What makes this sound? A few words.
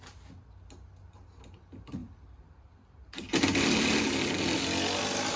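cordless drill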